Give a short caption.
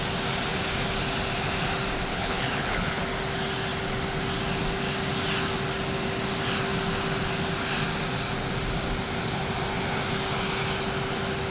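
Aircraft turbine engines idling on the tarmac: a steady whine with a low hum and a thin high whistle.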